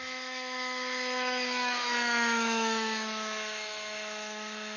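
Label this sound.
model aircraft engine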